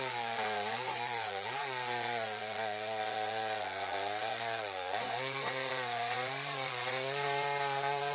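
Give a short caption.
Two-stroke chainsaw running at high speed, cutting into a coconut palm trunk.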